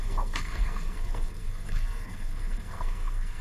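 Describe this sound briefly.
Single-blade paddle strokes in a one-person outrigger canoe: the blade catching and splashing through the water in an uneven run of strokes, over a steady low rumble.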